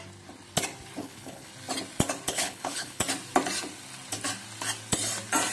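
Spatula stirring chopped onion, curry leaves and garlic frying in oil in an iron kadhai: repeated sharp scrapes against the pan over a sizzle, as the onions are sautéed.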